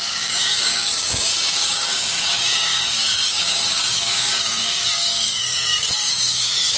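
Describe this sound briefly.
Handheld cut-off grinder cutting through the car's metal exhaust pipe, a loud continuous grinding whine.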